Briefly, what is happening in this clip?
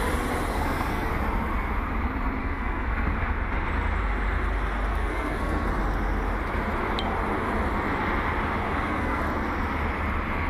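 Steady, even outdoor background rumble with no single event standing out.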